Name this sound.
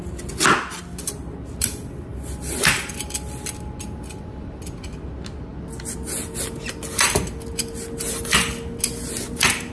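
julienne peeler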